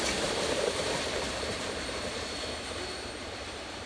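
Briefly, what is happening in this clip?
Freight cars of a Montreal Maine & Atlantic train rolling past, wheels clacking over the rail joints with a heavy rumble.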